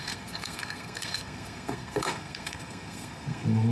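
Metal silencer and metal-bodied C.1911A+ spring airsoft pistol handled in the hands: a few light metallic clicks and clinks, then one sharper click about two seconds in.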